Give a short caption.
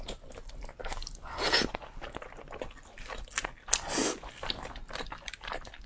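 Close-miked eating sounds: wet chewing and lip-smacking clicks of someone eating glazed pork belly and stir-fried noodles.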